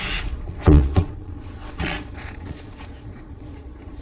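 A cardboard smartphone box knocking once against a tabletop about a second in, followed by a couple of softer taps and light rustling as the box is handled in gloved hands.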